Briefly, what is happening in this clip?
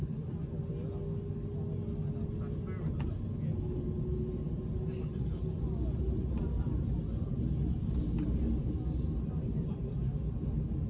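MTR K-train passenger car running between stations, heard from inside the cabin.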